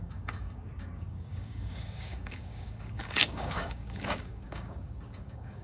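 A few short scrapes and clicks over a low steady rumble, the loudest scrape about three and a half seconds in and a smaller one a second later.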